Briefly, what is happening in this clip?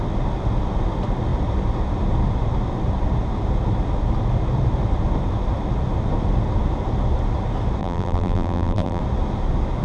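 Inside the cabin of an Audi S4 driving on a snow-covered road: a steady low rumble of tyres and engine that does not change.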